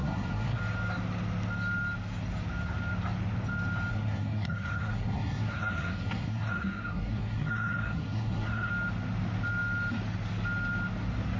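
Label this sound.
back-up alarm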